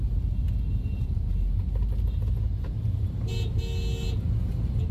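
Low road and engine rumble inside the cabin of a moving Toyota Innova Hycross with its 2.0-litre four-cylinder petrol engine. A little over three seconds in, a vehicle horn honks for about a second.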